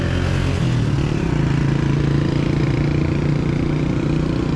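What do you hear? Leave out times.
Road traffic.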